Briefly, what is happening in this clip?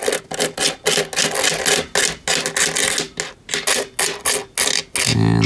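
Nickels clinking and clattering against each other and a hard tabletop as a stack of them is spread out by hand.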